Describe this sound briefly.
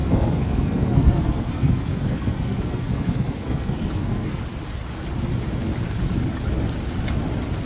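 Steady outdoor background noise.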